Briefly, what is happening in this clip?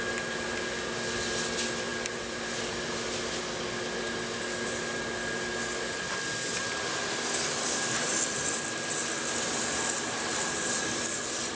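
Steady whirring hum of an inflatable lawn ornament's blower fan.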